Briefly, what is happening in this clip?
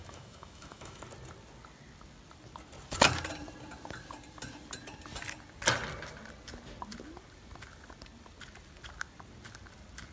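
Budgerigars moving about in a wire cage: scattered light clicks and taps.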